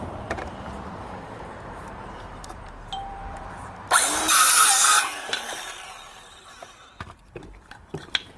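Ryobi cordless circular saw cutting through a thin wood slat: about a second of loud cutting a little past the middle, then the blade spinning down with a falling whine. A few light knocks near the end.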